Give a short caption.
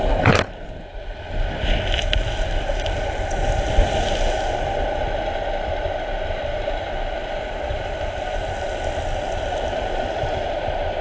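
Muffled underwater water noise picked up by a submerged camera, a steady hiss.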